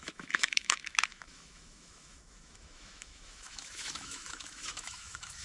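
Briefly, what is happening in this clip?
Handling of a hand-pump water filter and its bottle.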